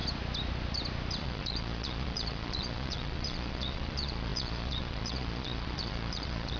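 A small bird calling faintly over near silence: a quick run of short, high downward chirps, about three a second, that stops about six seconds in.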